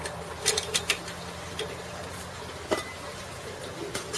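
A few scattered light metallic clicks and taps as a coffee-can windscreen and a lidded steel pot are handled on a small camp stove.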